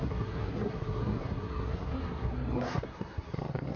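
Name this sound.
wind noise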